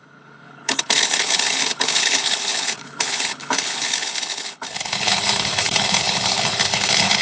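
Gasless (flux-core) MIG welder arc crackling as steel bolts are welded on as legs. It starts about a second in and runs in several welds with short breaks between them.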